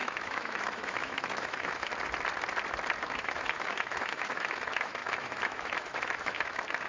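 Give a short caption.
Concert audience applauding: dense clapping breaks out at once and holds steady.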